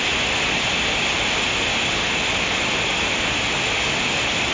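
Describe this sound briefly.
Steady rushing of whitewater rapids on a creek running high, an even unbroken noise with no separate splashes or knocks standing out.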